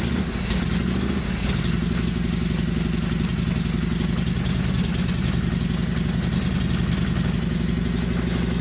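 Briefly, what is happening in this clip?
Harley-Davidson FXR's 100-cubic-inch S&S V-twin running at a steady idle on a cold start.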